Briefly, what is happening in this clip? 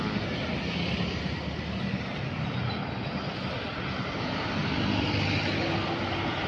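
Steady stream of road traffic passing close by: engines and tyres of cars, pickups and vans going past, swelling as each vehicle passes.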